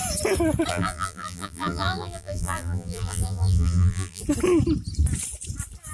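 Voices of people talking in short bursts at intervals, over a steady low rumble.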